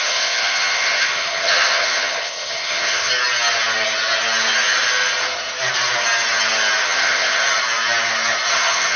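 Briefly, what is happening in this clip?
Angle grinder cutting a slot into a steel tube inside a steel firebox, its steady whine wavering and sagging as the wheel bites.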